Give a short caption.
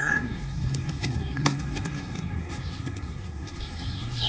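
Farmyard birds.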